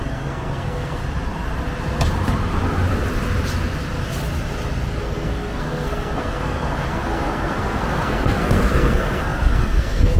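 Street traffic on a rain-wet city street: cars going by with tyre hiss on the wet road, swelling a couple of times, over a steady engine hum. Wind knocks on the microphone in low thumps near the end.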